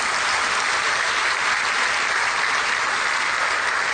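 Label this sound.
applause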